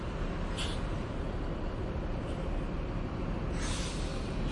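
Large coach bus's diesel engine running as it pulls in and stops, with several short bursts of compressed-air hiss from its air brakes, the longest near the end.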